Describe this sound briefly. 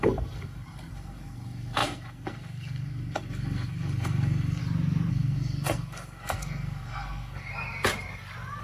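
A hoe striking clay and stone.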